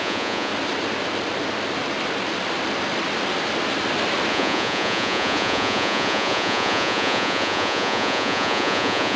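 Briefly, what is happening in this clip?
Strong gusty outflow wind ahead of a squall line, rushing through the trees as a steady roar of noise.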